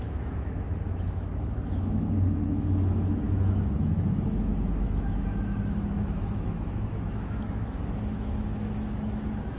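Road traffic with a vehicle engine running close by, a steady low rumble that swells around two and a half to three and a half seconds in.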